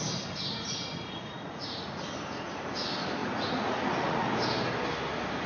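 Small birds chirping: a string of short, high chirps repeated every half second to a second over a low steady background hiss.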